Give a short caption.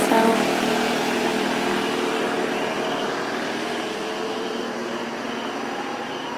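A motor vehicle passes close by.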